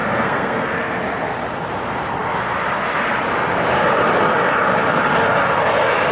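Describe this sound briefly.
Airbus A330-300 airliner on landing approach, its two Pratt & Whitney PW4000 turbofans running.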